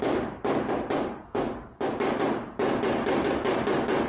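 Writing on a board: a quick, irregular run of sharp taps and strokes, about three or four a second.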